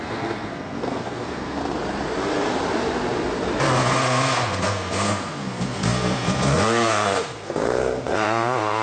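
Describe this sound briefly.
500cc two-stroke motocross motorcycles revving as several pass in turn, engine pitch rising and falling with the throttle, with brief lulls between bikes.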